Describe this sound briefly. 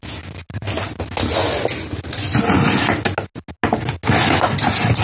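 Plastic dry-dog-food bag crinkling and rustling as it is handled, with scattered sharp clicks.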